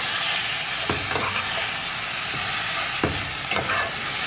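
Chicken pieces sizzling in caramelised sugar in an aluminium pot, stirred with a metal spoon. A steady frying hiss runs throughout, with the spoon scraping and knocking against the pot about half a dozen times.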